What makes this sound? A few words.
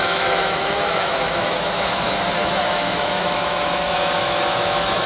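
whirring noise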